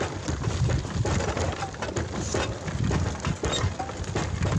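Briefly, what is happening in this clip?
Motorcycle rumbling unevenly as it bumps down a narrow, rough, overgrown dirt footpath, with repeated knocks and jolts from the uneven ground and vegetation.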